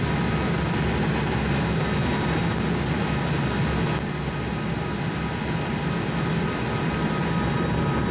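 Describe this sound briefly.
Steady drone of an ATR 72-200's Pratt & Whitney PW124B turboprop engines and propellers heard inside the passenger cabin during the approach, with a few faint steady whines above the low hum.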